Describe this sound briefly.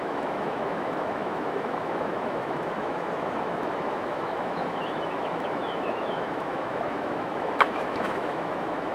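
Shallow, clear river running over a pebble bed: a steady sound of flowing water.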